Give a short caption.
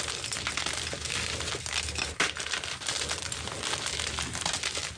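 Blocks of gym chalk, fresh white and blue-dyed, crushed and crumbled between the hands into powder: a dense, continuous run of crunching and crackling with frequent sharp snaps as pieces break apart.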